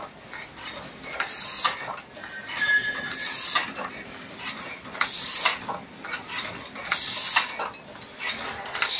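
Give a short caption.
Welded wire mesh machine running through its cycle.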